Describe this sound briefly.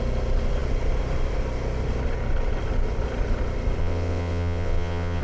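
Suzuki V-Strom 650's V-twin engine running steadily while the motorcycle is ridden along the road, with a steady low rush of wind over the microphone.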